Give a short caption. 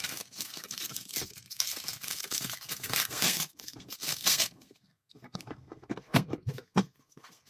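Plastic wrapping and paper crinkling and rustling as items are handled and packed into a gift box by hand. It comes in irregular bursts.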